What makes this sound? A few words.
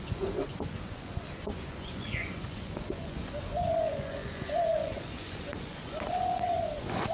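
bird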